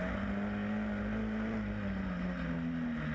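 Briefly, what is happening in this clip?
On-board sound of a Superstox stock car's engine at racing speed.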